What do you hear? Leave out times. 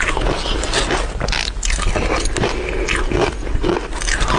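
Close-miked crunching and chewing of crushed ice eaten off a spoon.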